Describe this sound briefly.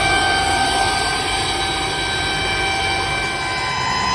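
Workshop machinery running steadily with a continuous metallic whine made of several steady tones.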